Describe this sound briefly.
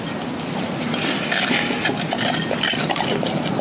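Doberman eating raw food from a glass bowl: wet slurping, licking and mouthing sounds, broken by many sharp clicks.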